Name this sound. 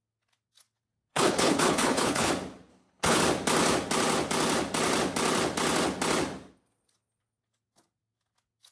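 rifle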